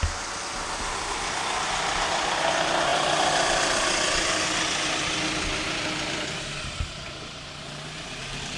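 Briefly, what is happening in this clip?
A motor vehicle driving past.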